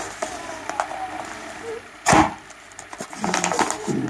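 A knife cutting open a small paper postal packet, with soft rustling and one sharp crack a little past halfway. More crinkling of the opened packet follows near the end.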